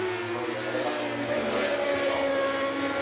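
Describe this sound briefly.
A 1000 cc superbike racing motorcycle being ridden through a series of bends.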